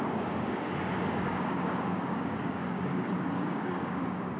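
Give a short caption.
Distant road traffic.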